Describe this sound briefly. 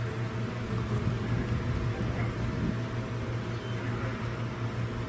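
A steady low mechanical hum over a background hiss.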